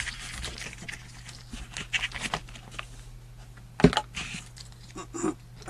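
Hands handling a small LiPo battery and its wire leads in a foam glider's fuselage: scattered small clicks and rustles, with one sharp click about four seconds in.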